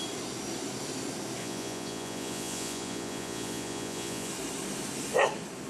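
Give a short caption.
Sung Han SH-100MD tracked mini drilling rig running steadily.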